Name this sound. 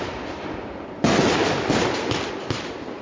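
fireworks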